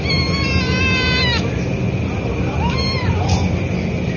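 A cat meowing: one long, slightly wavering meow of over a second, then a short second meow about three seconds in.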